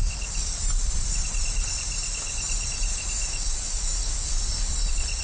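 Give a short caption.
Rainforest insect chorus.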